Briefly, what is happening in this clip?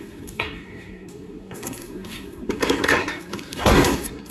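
Plastic food wrapper being crinkled and rustled in irregular short bursts.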